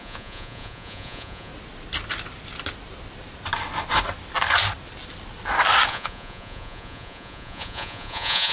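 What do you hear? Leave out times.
Gloved hands handling small metal model-engine parts and plastic packaging.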